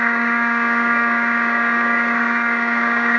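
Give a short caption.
A radio-controlled model airplane's motor and propeller, heard from on board, running at a steady pitch at constant throttle over a haze of wind noise.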